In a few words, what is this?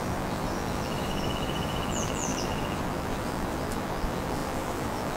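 birds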